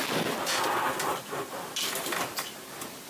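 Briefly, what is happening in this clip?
Plastic handling noise as a Beyblade is fitted onto its launcher and the toothed ripcord is put in: rustling and small clicks.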